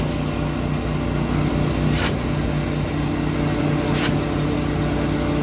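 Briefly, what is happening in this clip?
Concrete pump engine running at a steady pitch.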